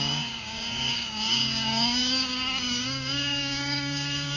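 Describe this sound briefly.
HPI Baja 5SC, a 1/5-scale petrol RC truck, its small two-stroke engine revving up and dropping back again and again as the truck slides around on snow.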